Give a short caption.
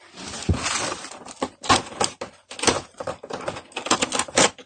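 A cardboard advent calendar door being pried and torn open along its perforations: scattered clicks after a quiet start.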